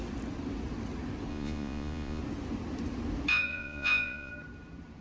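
Stationary Alstom Citadis X05 light-rail tram humming steadily, then its bell rings twice, two clear dings about half a second apart near the end. The hum drops away after the dings.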